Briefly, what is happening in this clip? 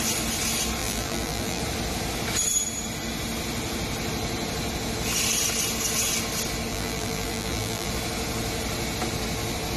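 XFP-6580 fully automatic bandsaw running steadily with a low hum as it slices frozen pet-food rolls into discs.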